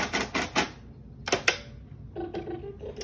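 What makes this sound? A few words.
clicks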